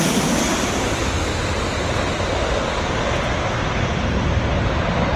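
Jet engines of a low-flying B-1 Lancer bomber on landing approach: a steady, loud roar.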